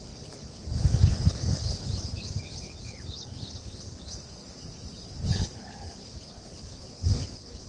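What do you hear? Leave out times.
Outdoor ambience: a steady high-pitched insect drone with short bird chirps now and then, broken by low rumbling bursts several times.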